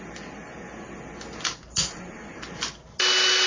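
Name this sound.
power tool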